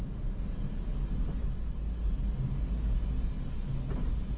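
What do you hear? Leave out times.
A diesel coach engine running at low speed with a steady low rumble, heard from inside the bus cabin.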